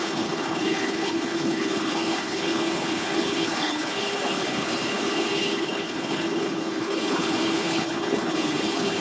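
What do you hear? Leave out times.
Asphalt paver running steadily close by while it lays hot blacktop: an even engine noise with a constant hum.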